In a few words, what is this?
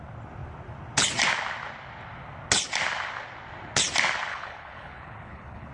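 rifle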